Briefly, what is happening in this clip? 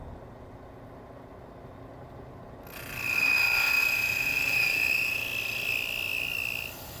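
Harbor Freight drill press milling the face of a poker chip.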